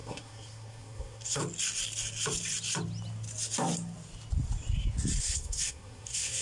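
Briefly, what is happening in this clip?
Sandpaper rubbed by hand on a rusty wrought-iron flower stand.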